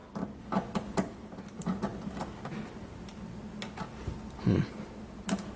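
Irregular light clicks and taps of a screwdriver working the Torx screws in a dishwasher's sheet-metal casing. Several come in quick succession in the first couple of seconds, and a few more follow later.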